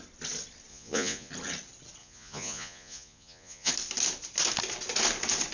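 Boxer puppy giving a few short yips as it plays. About three and a half seconds in comes a loud two-second run of crackly rustling and scratching as it noses into a fabric cube.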